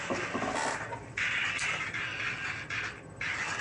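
Nylon tactical vest and pouches rustling and scraping as they are handled, in two scratchy stretches about one and a half seconds in and again near the end, with a few light clicks.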